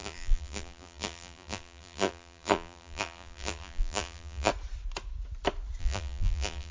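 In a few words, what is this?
hatchet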